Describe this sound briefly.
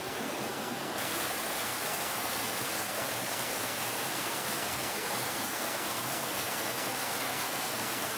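Steady, loud rush of running water, like a stream or waterfall, unbroken throughout.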